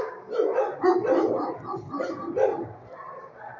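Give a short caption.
Dogs barking almost without pause in a shelter kennel, with many sharp close clicks and crunches as a dog eats dry kibble from a metal tray.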